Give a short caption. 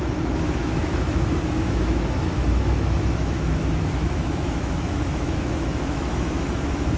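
Long Island Rail Road Kawasaki M9 electric train at the platform, its onboard equipment humming steadily.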